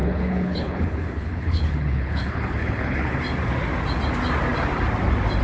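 Steady outdoor background noise: a low rumble with a hiss above it, with a few faint, short high chirps scattered through.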